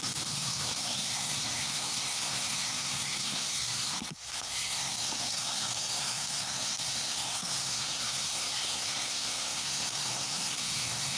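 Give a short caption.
Steady outdoor background hiss.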